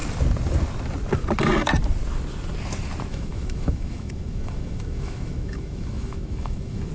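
Handling noises in a kayak as a catfish is landed: scattered knocks and clicks over a low rumble, with one louder burst of noise about one and a half seconds in.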